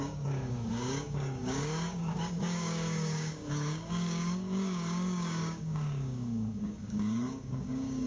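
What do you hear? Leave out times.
Engine of a modified off-road 4x4 revving hard under load in deep mud. Its pitch climbs and drops again and again as the driver works the throttle.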